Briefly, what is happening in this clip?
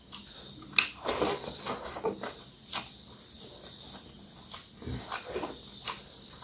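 Eating by hand: fingers mixing rice and pulling fried fish apart on a plate, with chewing and mouth smacks, heard as frequent short sharp clicks and smacks over a faint steady high-pitched tone.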